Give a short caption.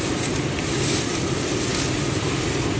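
Steady low rumbling background noise of a supermarket floor, with a few faint rustles of plastic produce bags being handled.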